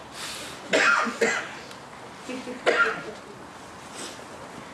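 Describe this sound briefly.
A person coughing in short, sharp bursts.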